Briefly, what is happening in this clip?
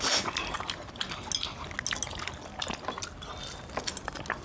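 Close-up eating sounds: a man biting and chewing chicken, with scattered wet smacks and small clicks.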